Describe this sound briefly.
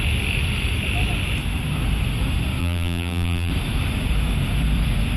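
Steady night ambience after rain: a continuous high, shrill drone typical of a tropical insect chorus, with wind rumbling on the microphone underneath.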